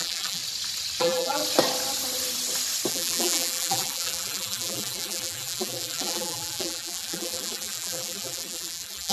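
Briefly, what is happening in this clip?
Chopped shallots and chilies sizzling in hot oil in a metal wok, with a steady hiss.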